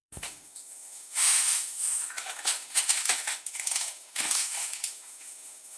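Plastic packet of dried brown rice noodles crinkling and crackling as it is handled and opened, with a few dull knocks as the dried noodle block goes into a stainless-steel wok.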